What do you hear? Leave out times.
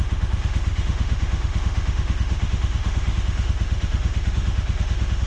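Royal Enfield Himalayan's 411 cc single-cylinder engine idling steadily in gear on its centre stand, turning the rear wheel and chain, with an even low pulse.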